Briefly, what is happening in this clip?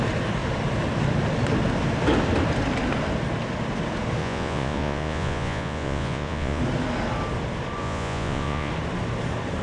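Steady, loud mechanical noise of the Silver Spade, a giant electric stripping shovel, running.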